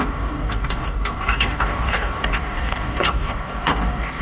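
Scattered light clicks and taps from handling, about a dozen in all, with the loudest one just before the end.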